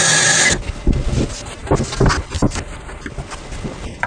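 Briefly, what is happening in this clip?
Cordless drill driving bolts into a wooden frame in short bursts.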